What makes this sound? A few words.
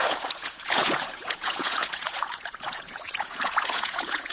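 water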